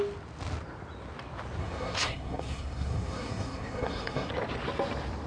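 Hand tools being handled and set down on a timber beam, a tape measure and a metal speed square: a few sharp clicks and knocks, the loudest about two seconds in, with a low steady background between them.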